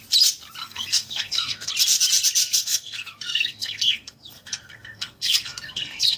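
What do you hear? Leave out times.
Budgerigars chattering: a continuous run of short, high chirps and squawks with no pause.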